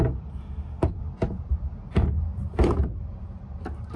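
Bilge access hatch on a fiberglass boat's cockpit being shut and handled: a series of sharp knocks and thumps, about six in four seconds, over a steady low rumble.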